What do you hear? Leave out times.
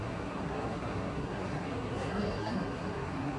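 Steady rumble of street traffic and idling engines.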